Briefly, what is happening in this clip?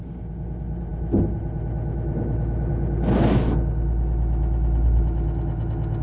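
Engine of a Mamba armoured police vehicle running steadily while the vehicle drives.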